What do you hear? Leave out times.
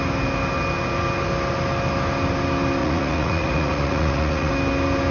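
Hyster RS45-31CH reach stacker's Cummins QSL9 inline-six diesel running steadily with a high whine while the boom is raised and extended.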